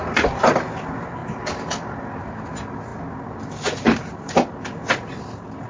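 A few light knocks and clicks against a glass baking dish as hands press vegetable pieces into raw mince: two around half a second in, then a cluster of four from about three and a half to five seconds in. They sit over a steady low hum.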